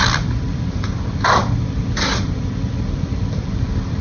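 Masking tape being pulled off the roll and stretched onto a whiteboard: three short, faint rasping rips, one at the start, one about one and a half seconds in and one just after two seconds.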